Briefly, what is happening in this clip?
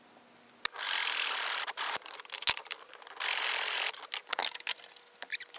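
Handsaw cutting a thin wooden batten.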